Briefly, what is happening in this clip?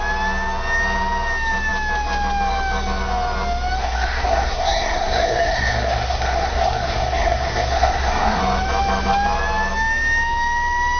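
Fire engine siren wailing, its pitch sweeping slowly up and down, with four stretches of short, repeated horn blasts, heard from inside the moving truck's cab over a steady low engine and road rumble.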